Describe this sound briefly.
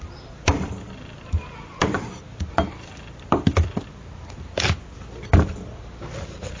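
Large kitchen knife chopping through pork ribs onto a thick wooden chopping block: about a dozen sharp chops at irregular intervals.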